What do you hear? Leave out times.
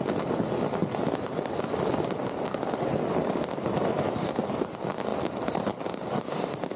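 Mass New Year's Eve fireworks: rockets and firecrackers banging and crackling without pause, many at once.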